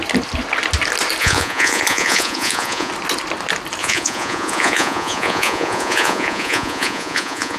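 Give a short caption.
Several cats crunching dry kibble.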